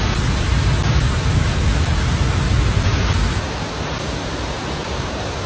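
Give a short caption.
Fountain jets spraying and splashing into their basin.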